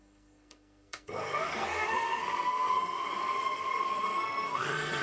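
Electric stand mixer switched on with a click about a second in, its motor whine rising to a steady pitch as the wire whisk beats egg whites, then stepping up in pitch near the end as the speed is turned up.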